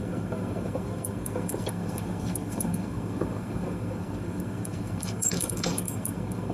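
Metal tag on a cat's collar jingling in short clinks as the cat paws at the window, with a few faint clinks early on and a louder cluster about five and a half seconds in. A low steady hum runs underneath.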